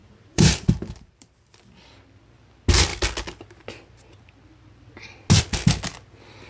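Plastic water bottle landing on carpet three times, about two and a half seconds apart: each landing is a sharp knock followed by a few smaller knocks as the bottle bounces and tumbles over.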